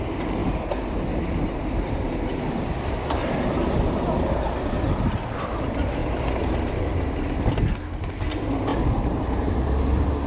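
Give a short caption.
Steady wind rush on the microphone and road noise from a mountain bike riding fast on asphalt: a continuous low rumble that rises and falls a little.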